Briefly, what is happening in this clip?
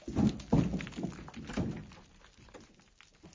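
Scattered thuds and scrapes of a long pole prying at a loose soil cliff face.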